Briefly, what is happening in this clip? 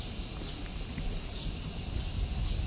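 A steady, high-pitched insect chorus.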